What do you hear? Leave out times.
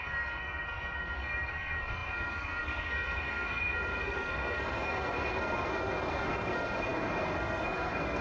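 Railroad crossing bell ringing steadily while a light rail train passes over the crossing.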